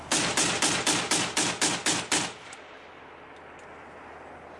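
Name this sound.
gunfire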